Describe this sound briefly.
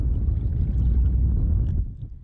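Wind buffeting the microphone.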